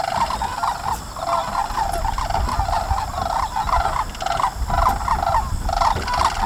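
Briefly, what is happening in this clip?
A flock of sandhill cranes calling, many overlapping calls at once.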